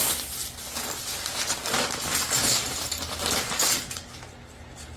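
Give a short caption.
Bubble wrap and nylon bags rustling and crinkling as they are handled and unwrapped, with a few sharper crackles.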